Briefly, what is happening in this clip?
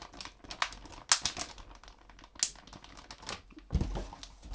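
Clear plastic packets of soft-plastic fishing lures crinkling and rustling as they are handled and folded, in a run of irregular crackles.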